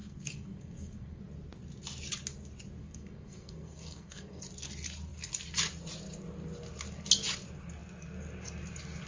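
Slime being squished and pulled by hand, giving irregular small clicks, pops and crackles, a few sharper ones past the middle, over a faint steady low hum.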